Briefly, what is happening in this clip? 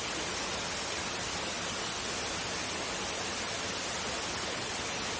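Greeter Falls waterfall making a steady, even rush of falling water that does not change.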